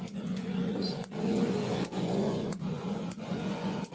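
A hammer strikes a chisel held against the side of an old auto-rickshaw radiator core, about six sharp metal knocks a little under a second apart. A steady low roar runs underneath.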